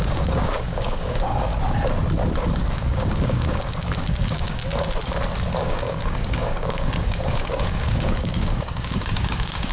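Wind rumbling on a head-mounted camera's microphone across an open field. From about three seconds in, a rapid, even string of sharp cracks from paintball markers firing in the middle of the game.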